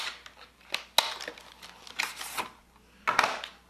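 An eyeshadow palette being taken out of its plastic container by hand: several sharp plastic clicks and short scraping, rustling sounds.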